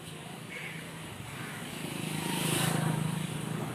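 A motor vehicle passing by, its engine sound swelling to a peak about two and a half seconds in and then fading.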